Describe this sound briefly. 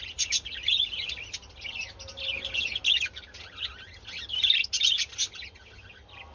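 Budgerigars chirping and chattering almost without pause.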